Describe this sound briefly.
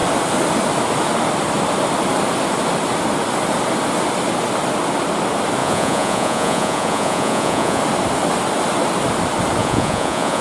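A river running fast over rapids, a steady, full rushing of whitewater.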